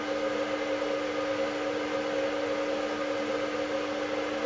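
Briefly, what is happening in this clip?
Fluorescent ceiling light fitting humming and buzzing steadily, a single steady tone with a rougher buzz above it.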